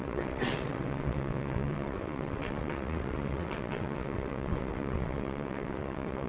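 Chalk tapping and scratching on a blackboard as a line of text is written, a few short clicks with the sharpest about half a second in, over a steady rushing room noise with a low hum.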